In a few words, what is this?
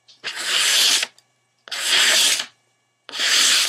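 knife cutting paper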